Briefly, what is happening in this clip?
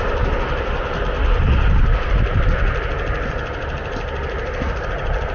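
A vehicle passing on the road.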